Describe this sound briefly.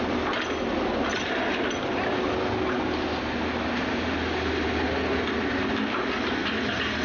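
Hitachi hydraulic excavator at work, its diesel engine running steadily under load while it digs and swings, with loose soil pouring into a dump truck's bed.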